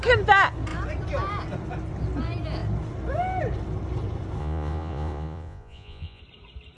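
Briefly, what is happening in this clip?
The Maritimo 48's engines idling with a low, steady rumble while the boat is berthed.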